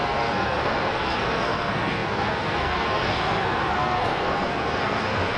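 Jet engines of a Boeing 787-10 airliner running on the ground: a steady rushing noise with faint whining tones.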